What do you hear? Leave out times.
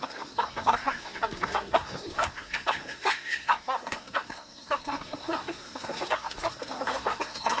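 Wild chickens let out of a basket.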